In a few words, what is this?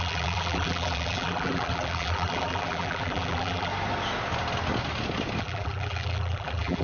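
tractor engine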